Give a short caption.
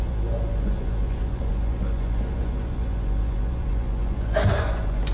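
Steady low electrical hum on the assembly hall's microphone feed.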